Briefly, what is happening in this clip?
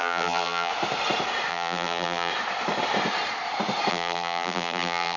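Container freight train hauled by an EF66 electric locomotive passing close by.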